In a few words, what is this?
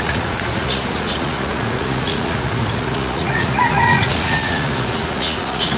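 animal call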